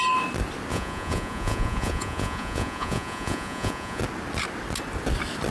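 Tent pole sections knocking together as they are handled and joined: a sharp clink with a short ring at the start, then scattered light clicks and taps, one sharper about five seconds in.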